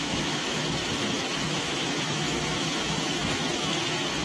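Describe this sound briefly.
Chicken masala sizzling softly in a steel pot, a steady hiss.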